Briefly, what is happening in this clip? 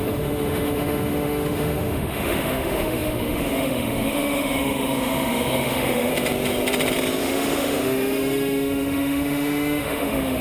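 Husqvarna WR300 two-stroke single-cylinder engine heard from onboard at race pace, with wind rush on the microphone.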